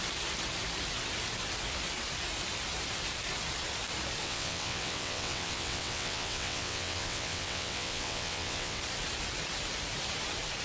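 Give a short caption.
Steady, even hiss with a low rumble underneath, unchanging throughout.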